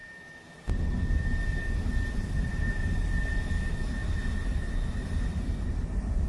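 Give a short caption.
Road and engine noise inside a moving vehicle.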